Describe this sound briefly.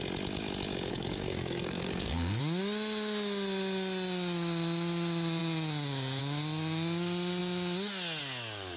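Stihl chainsaw bucking a dead maple log into rounds. The engine runs at high revs, its pitch rising, wavering and dipping as the chain works through the wood, with a few abrupt jumps in the sound.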